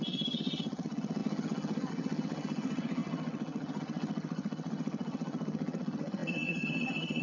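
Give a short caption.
Small motorcycle engines running at a steady road speed close by, with a steady drone.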